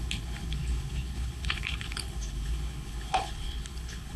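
A spoon clicking a few times against the curd bowl and mixer jar as curd is spooned into the jar for green chutney. The clicks come about a third of a second in, twice just before two seconds, and loudest near three and a half seconds, over a low steady hum.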